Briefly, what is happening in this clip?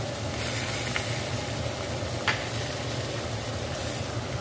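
Pork chops, potatoes and olives sizzling in a hot cast-iron skillet, a steady frying hiss that swells now and then, with a few light clicks.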